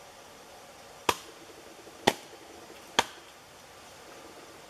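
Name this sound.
hatchet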